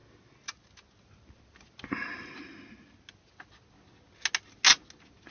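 Scattered small clicks and taps of fingers and a small screwdriver working at the plastic edge of a Getac S410 G2 laptop's case. A soft rustle comes about one and a half seconds in, and a few sharp, louder clicks come just before four and a half seconds in.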